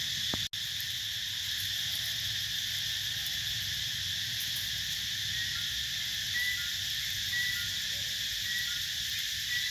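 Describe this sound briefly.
Steady high-pitched insect chorus of a forest.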